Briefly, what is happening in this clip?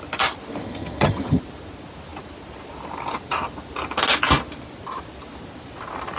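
Small craft scissors snipping cardstock: a handful of sharp, short snips spaced apart, as little pieces are trimmed off the tabs of a scored box bottom to cut down bulk at the glued corners.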